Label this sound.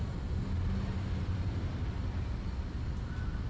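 traffic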